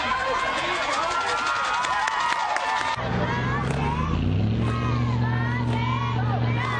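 Spectators in the stands shouting and cheering, with many voices at once. After a cut a little over 2.5 s in, a low motor drone sits under the voices, rising in pitch for about a second and then holding steady.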